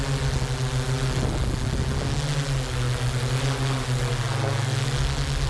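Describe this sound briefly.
Yuneec Q500 quadcopter's electric motors and propellers humming steadily at hover, their pitch wavering slightly as the rotor speeds adjust, over a hiss of wind.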